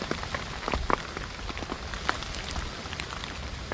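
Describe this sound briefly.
Rain falling, with many separate drops tapping on a surface over a steady hiss.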